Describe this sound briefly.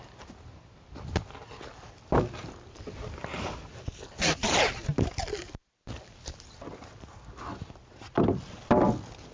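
Footsteps on dry leaves and gravel while old wooden deck boards are pulled up, carried and dropped onto a stack. There are irregular sharp wooden knocks and clatters, and a couple of longer scraping swishes.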